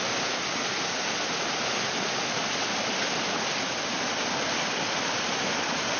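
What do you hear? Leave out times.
Water spilling over a stone weir and churning white in the river below: a steady, loud rush of falling water.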